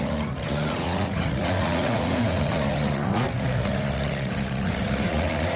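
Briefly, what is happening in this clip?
Several demolition-derby cars' engines revving up and down together, overlapping, with sharp crashes of car bodies slamming into each other several times.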